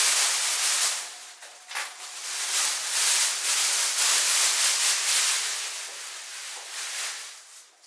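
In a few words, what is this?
plastic film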